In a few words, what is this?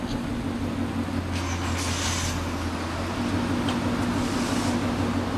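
car engine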